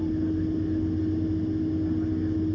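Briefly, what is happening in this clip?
Steady cabin noise inside a Boeing 767-300ER taxiing, its two General Electric CF6 turbofans at low power: an even drone with one constant tone running through it.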